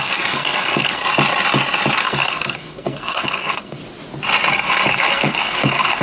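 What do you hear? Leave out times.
Hand-crank coffee grinder being turned, crunching beans in a steady rhythm of grinding strokes, with two short pauses in the cranking.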